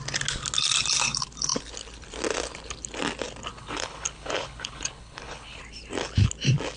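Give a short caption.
Slow, close-miked eating of a very crunchy chip.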